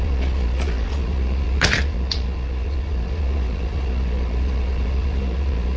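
Steady low electrical or mechanical hum, with a few light clicks and knocks from craft supplies being handled, the loudest about one and a half seconds in.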